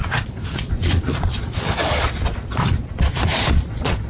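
Glossy card-stock art cards handled by hand: faint rubbing and sliding of card on card, with a few light ticks and a slightly longer swish about three and a half seconds in.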